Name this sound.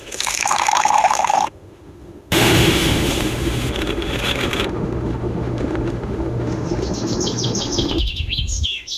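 cooking fire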